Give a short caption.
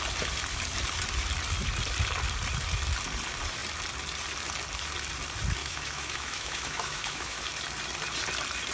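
Water from a garden hose splashing steadily into a muddy pig pen, a constant hiss, with a few short sounds from the pigs now and then.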